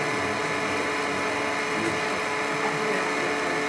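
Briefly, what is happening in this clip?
Steady machine-like whirring hum with a few constant tones, as from a fan or pump, unchanging throughout. Faint murmuring voices lie beneath it.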